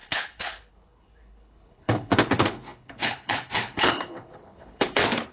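Ball-peen hammer tapping on a Linkert carburetor body to drive out its venturi: a run of sharp metallic taps, about three to four a second, that stops about half a second in. After a pause comes another run of taps, then two last taps near the end.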